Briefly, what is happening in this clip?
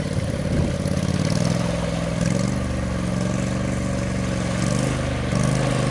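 Engine of an eight-wheeled amphibious ATV running steadily as it drives through mud and out across a pond.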